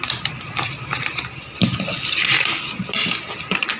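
A paper sheet being folded and creased by hand, rustling, with small clicks and knocks of a plastic ruler on a hard tabletop; one sharper knock comes a little under two seconds in.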